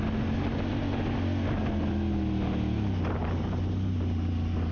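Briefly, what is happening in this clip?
Side-by-side UTV engine running continuously as it drives a trail, its note rising and falling with the throttle over steady rushing noise of the ride.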